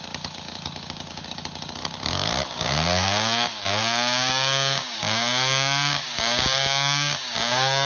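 Two-stroke chainsaw cutting into a log. It runs steadily at a lower speed for a couple of seconds, then opens up to full throttle about two seconds in. After that the engine speed dips briefly about once a second and climbs straight back up.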